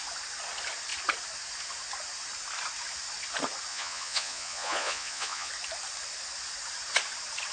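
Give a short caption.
Shallow rocky forest stream trickling steadily, with scattered splashes and knocks of footsteps wading through the water.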